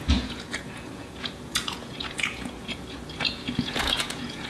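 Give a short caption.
A person chewing with the mouth close to the microphone: quiet, irregular mouth clicks and chewing sounds.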